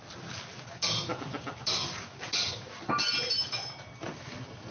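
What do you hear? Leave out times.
Metal hand tools and engine parts clinking and knocking together as an engine is being dismantled: a handful of sharp clinks.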